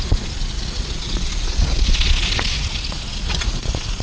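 Wood campfire crackling, with a few sharp pops and a brief soft hiss around two seconds in, over a low rumble.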